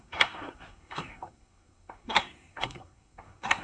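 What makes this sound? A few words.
hydraulic press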